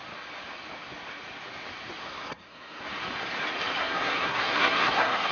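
0-6-0 saddle-tank steam locomotive hauling coaches past at close range, its running noise growing louder as it comes alongside. The sound jumps abruptly about two and a half seconds in and again near the end, at edits.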